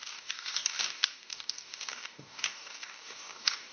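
A white plastic mailing bag being torn open and crinkled by hand, with irregular sharp crackles throughout.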